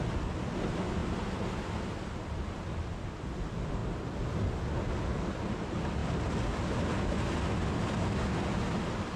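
Sea waves breaking and washing up a sandy beach: a steady rush of surf that swells to its loudest about two-thirds of the way through, then eases.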